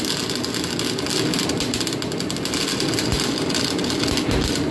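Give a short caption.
Electric arc welding on steel exhaust pipe: a steady crackling hiss broken by frequent sharp pops, over a low hum.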